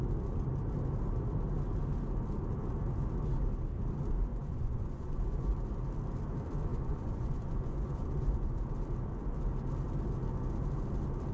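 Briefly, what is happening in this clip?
Steady tyre and road noise heard inside the cabin of a Tesla electric car cruising at expressway speed on a wet road.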